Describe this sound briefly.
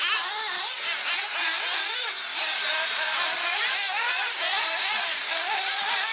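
Several radio-controlled off-road cars racing, their motors revving up and down in overlapping high-pitched whines.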